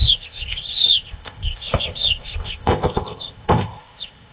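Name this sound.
chicken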